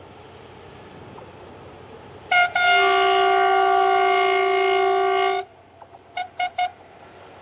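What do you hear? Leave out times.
Horn of a South African Class 15E electric locomotive.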